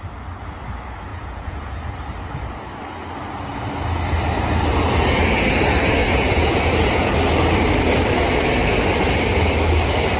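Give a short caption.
Two coupled DB class 633 PESA Link diesel multiple units approaching and passing close by.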